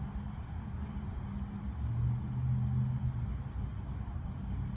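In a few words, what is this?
vehicle engine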